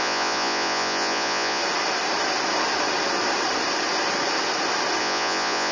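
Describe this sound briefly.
Steady, even hiss inside a moving car, strongest in the upper range and unchanging in level, with no clear engine note and no other events.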